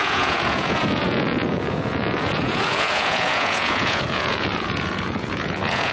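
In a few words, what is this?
kite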